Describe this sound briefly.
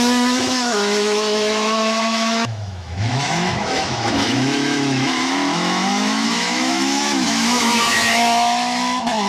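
Rally car engines revving hard at full throttle, pitch climbing and dropping through gear changes as the cars come by one after another.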